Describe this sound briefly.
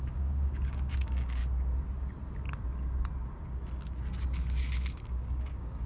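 Cats crunching dry kibble.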